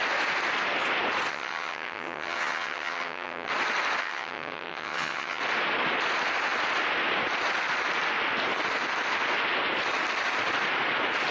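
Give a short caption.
Gunfire during a firefight: many sharp cracks scattered through a steady rushing noise on a helmet-mounted camera's microphone.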